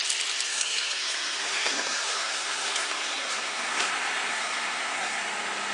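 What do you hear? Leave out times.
A motor running steadily, heard as a low hum under a broad hiss, with a few light clicks and knocks scattered through.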